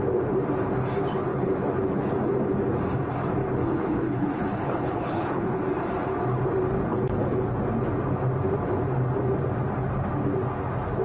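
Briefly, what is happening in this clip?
Tram running along the track, heard from the driver's cab.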